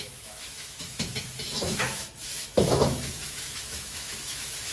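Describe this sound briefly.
Fried rice with egg sizzling in a wok over a gas flame while a metal ladle stirs and scrapes it. The ladle clanks sharply against the wok several times.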